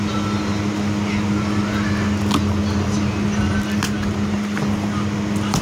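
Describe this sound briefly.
Cardboard shipping box being handled and torn open by hand.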